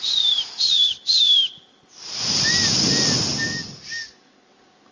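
Whistling into a stage microphone: three short, high, falling whistles, then four shorter, softer chirps over a swelling rush of noise, like a brief burst of audience applause.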